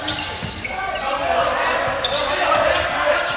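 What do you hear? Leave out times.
Basketball game sound in an indoor arena.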